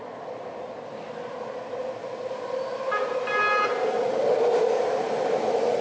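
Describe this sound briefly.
A BART subway train arriving through the tunnel into an underground station. It builds to a loud rumble.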